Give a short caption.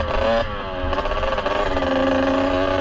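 Kawasaki KX65 two-stroke single-cylinder dirt bike engine revving up and down under throttle while riding.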